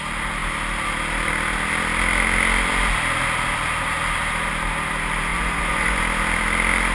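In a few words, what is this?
motorcycle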